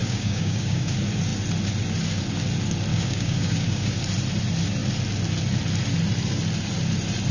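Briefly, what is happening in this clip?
Chicken tocino sizzling steadily as it fries in a nonstick pan, turned now and then with a spatula, over a steady low hum.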